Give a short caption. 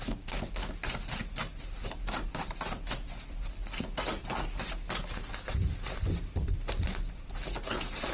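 Tarot cards being shuffled and handled by hand on a table: a run of irregular flicks and taps.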